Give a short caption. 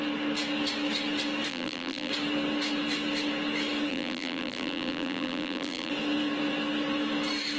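Electric meat band saw running with a steady, loud motor hum as cuts of meat, including rib sections, are fed through the blade. Scattered sharp ticks come and go as the blade meets the meat.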